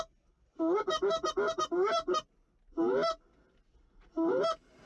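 Loud goose honking in short runs. There is one honk, then a quick burst of about six, then two more single honks. Each note rises sharply in pitch.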